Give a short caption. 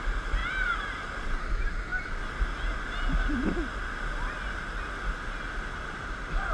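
Steady rush of whitewater rapids, with gusts of wind buffeting the microphone in low rumbles. A few faint, short cries rise and fall above the water.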